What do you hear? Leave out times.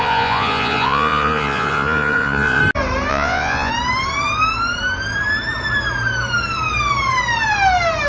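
Several fire engine sirens wailing at once, each rising and falling out of step with the others, over a steady alternating two-note tone and the rumble of the moving convoy.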